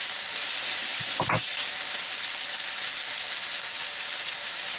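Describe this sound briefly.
Chicken and plum slices sizzling steadily as they stir-fry in a pan.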